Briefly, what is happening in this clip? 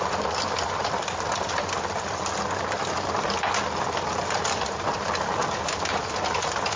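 Fire crackling: a steady hiss with frequent small pops and a few louder snaps.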